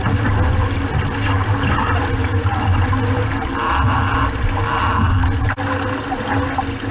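Water rushing and splashing along the hull of a VX One sportboat under sail, with wind buffeting the microphone. The splashing grows louder twice about halfway through.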